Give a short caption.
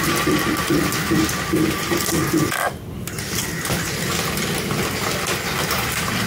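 Small electric motors of a scale RC excavator whirring as the arm, bucket and tracks move.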